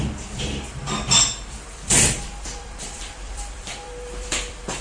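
Light handling of kitchenware, a plastic sieve and spatula over a mug: a few faint clicks and one sharp knock about two seconds in.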